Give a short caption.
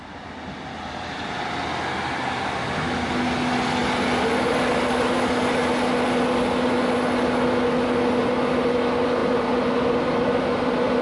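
LNER Class 91 electric locomotive powering away from a standstill with its train.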